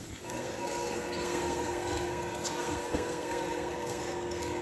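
A steady mechanical hum of several held tones, from a motor such as a pump or fan, starts about half a second in and carries on, over soft stirring of a thick chicken curry in a nonstick pan with a silicone spatula.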